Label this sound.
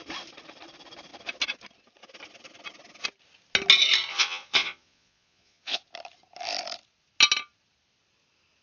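hacksaw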